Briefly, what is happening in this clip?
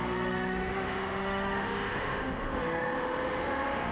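Porsche 911 RSR race car's flat-six engine heard from inside the cabin under hard track driving, its note climbing through the revs and dropping sharply at each gear change, with several upshifts and a run of downshifts for a corner.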